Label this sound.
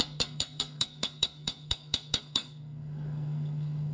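hammer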